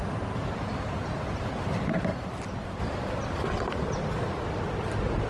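Young goats butting heads: short sharp knocks of head against head, a quick cluster of two or three about two seconds in and another pair near four seconds, over a steady outdoor hiss.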